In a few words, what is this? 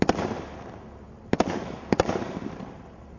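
firework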